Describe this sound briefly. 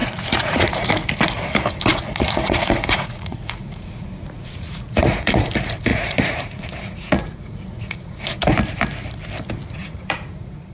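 A metal fork mixing soft cottage-cheese dough in a plastic bowl, with irregular clicks, taps and scrapes against the bowl.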